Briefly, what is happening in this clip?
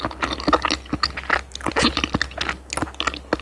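Close-miked mouth chewing a bite of soft yellow cheesecake: wet, sticky chewing with many small mouth clicks and a couple of brief pauses.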